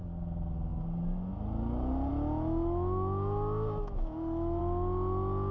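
Corvette Z06's supercharged 6.2-litre V8, heard from inside the cabin during a launch-control start with the 7-speed manual. The engine note holds steady for about a second and a half, then climbs under full throttle, drops sharply at an upshift about three and a half seconds in, and climbs again in the next gear.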